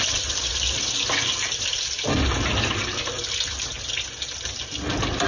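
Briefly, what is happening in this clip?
A dough turnover (pastelito) frying in hot oil in a frying pan.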